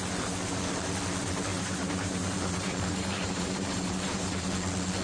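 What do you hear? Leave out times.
Ultrasonic tank running with glassware immersed in the liquid: a steady hiss of agitated, cavitating water over a low multi-tone hum and a faint high whine.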